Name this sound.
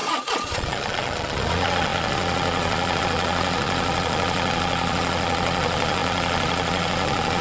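engine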